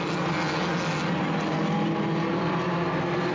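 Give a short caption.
Several Hornet-class compact race cars with four-cylinder engines running together in a dirt-track heat race. Their engine notes rise and fall as the cars accelerate down the straights and lift for the corners.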